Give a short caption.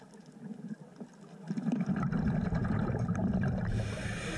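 Underwater sound picked up through a diver's camera housing.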